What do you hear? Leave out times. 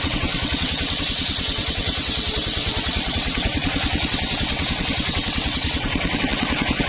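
Homemade table circular saw ripping coconut-wood beams.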